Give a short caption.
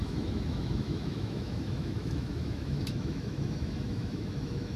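Cabin noise inside a Boeing 737-800 airliner in flight: a steady low rumble of its CFM56 engines and rushing air, with a faint steady hum underneath.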